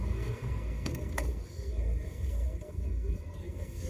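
Lada 2107 car door latch clicking open about a second in, over a low rumble on the microphone and voices in the background.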